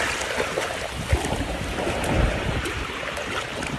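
Small sea waves lapping and washing in shallow water, a steady hiss, with uneven low rumbles of wind on the microphone.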